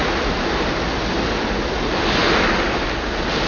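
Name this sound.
rain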